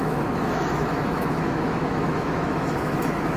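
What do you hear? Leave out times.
Steady drone of a moving vehicle heard from inside its cabin, an even rumble and rush with no change in level.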